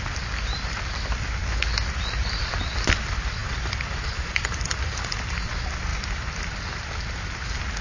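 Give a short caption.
Light drizzle falling.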